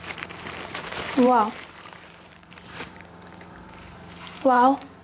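Plastic wrapping crinkling and rustling as a wrapped tripod is handled and pulled from its carry bag, densest in the first half and quieter after. Two short voice sounds come in between.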